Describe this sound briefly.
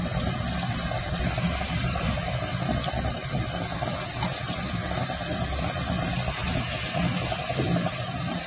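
Almond briouats deep-frying in hot oil.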